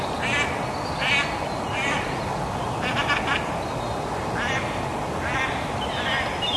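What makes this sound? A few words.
bird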